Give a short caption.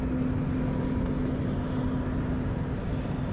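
A steady motor hum that holds one pitch throughout, over a wash of wind and water noise.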